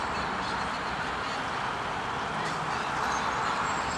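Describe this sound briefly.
Steady road-traffic noise from cars and buses on a busy city square.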